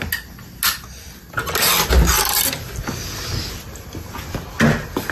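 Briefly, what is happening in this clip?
Handling noises of someone moving things about.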